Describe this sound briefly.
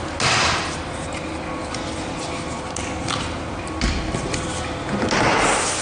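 Plastic car door trim being pried loose and pulled off.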